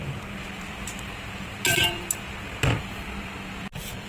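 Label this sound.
water tap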